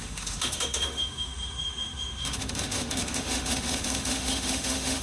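A couple of clicks and a steady high beep, then, about two and a half seconds in, a small electric air compressor (tyre inflator) starts and runs with a fast, even mechanical chatter, pumping up a tyre that is low on air.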